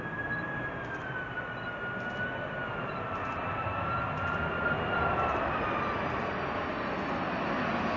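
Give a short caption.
Boeing 757-200 twin jet on final approach, its engine whine wavering up and down.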